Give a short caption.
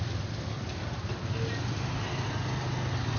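Motor vehicle engine idling with a steady low hum, under general street noise.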